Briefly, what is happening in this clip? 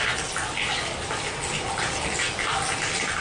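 Heavy rain falling, a steady hiss with frequent irregular drips and splashes close by.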